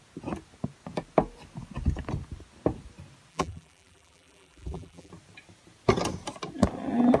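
Scattered clicks, knocks and rustles of a phone being handled and propped up for filming, with a busier stretch of knocking and rustling near the end.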